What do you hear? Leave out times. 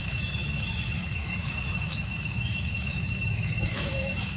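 Steady chorus of insects trilling, holding a few constant high pitches, over a low steady rumble.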